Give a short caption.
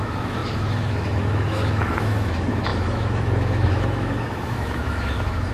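Steady low rumble of distant road traffic, with a few faint, short, high chirps from a bird.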